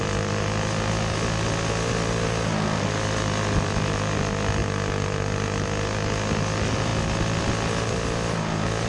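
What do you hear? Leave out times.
Racing kart engine running hard at high revs, heard from on board the kart, its pitch wavering slightly up and down through the turns.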